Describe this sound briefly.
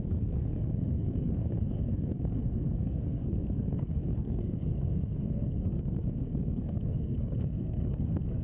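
Loud, steady wind rush buffeting the microphone of a camera mounted on a hang glider's keel in flight.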